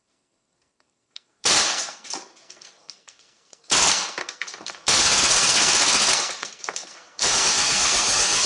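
Crosman AK1 CO2-powered BB rifle firing on full auto, emptying its 28-round magazine. After a moment of quiet come two short bursts, about 1.5 and 3.5 seconds in, then two long bursts of rapid, evenly spaced shots.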